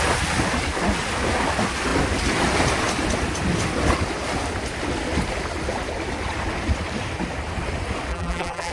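Water rushing and splashing along the hulls of a Windrider 17 trimaran sailing through chop, with wind buffeting the microphone in a steady rush.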